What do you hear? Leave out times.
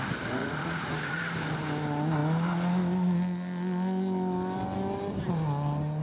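Fiat Cinquecento rally car engines accelerating hard through the gears on loose gravel stages, the pitch climbing and dropping back at each upshift. There are several separate passes, with stretches of gravel and tyre noise between them.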